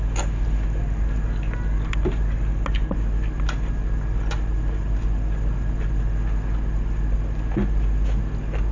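Eating with the hands, heard as scattered soft clicks and mouth smacks as rice and fried chicken are picked up and chewed. A steady low hum runs underneath.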